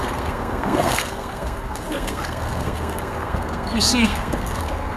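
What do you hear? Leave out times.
Water splashing and sloshing from a swimmer doing breaststroke in a pool, with several sharper splashes scattered through.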